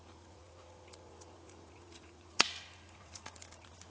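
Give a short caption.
Chewing of stir-fried noodles, broken by a few sharp clinks of a metal fork against a ceramic plate.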